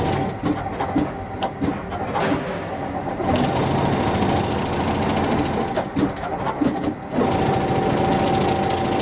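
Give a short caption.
Stator needle winding machine laying copper wire onto a motor stator.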